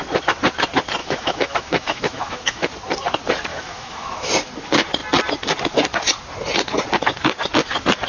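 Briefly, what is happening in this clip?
Close-miked chewing of beef tripe and crunchy gongcai stems in spicy hotpot broth.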